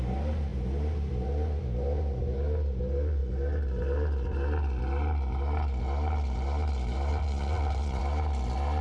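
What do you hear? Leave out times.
Honda B18C 1.8-litre DOHC VTEC four-cylinder with Toda individual throttle bodies, idling steadily on its first start-up after the build.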